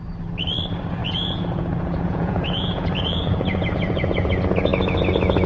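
Helicopter flying overhead, its rotor chop and engine growing steadily louder as it comes closer. Birds chirp over it: a few separate down-slurred calls, then quick runs of notes from about three and a half seconds in.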